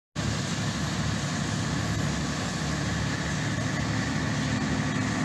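Truck-mounted concrete pump's diesel engine running steadily during a concrete pour, a constant loud machine noise that cuts in a fraction of a second in.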